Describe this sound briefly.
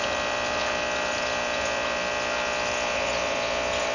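Aquarium filter running: steady water churning with a steady motor hum.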